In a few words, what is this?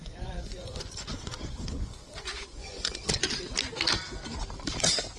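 mount handling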